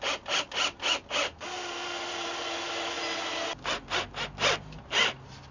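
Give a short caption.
Bosch cordless drill-driver turning bolts through a wooden cabinet door. It runs in a quick series of short bursts.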